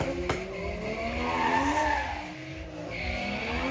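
Two drag cars launching from the start line and accelerating hard away. Their engines rev up, drop at a gear change midway, then climb again, with two sharp cracks about half a second in.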